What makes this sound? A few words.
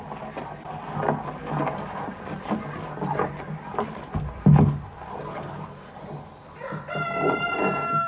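rooster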